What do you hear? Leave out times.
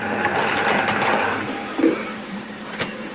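Model railway diesel locomotive running on the track.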